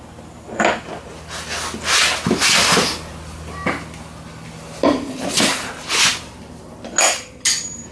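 A socket and long breaker bar clinking and clanking against the front wheel hub as the axle nut is worked loose, with about seven separate sharp metallic strikes.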